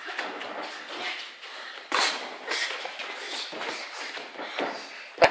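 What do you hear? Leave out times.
Padded boxing gloves thudding on headguards and bodies, with shoes scuffing on the ring canvas, during children's sparring.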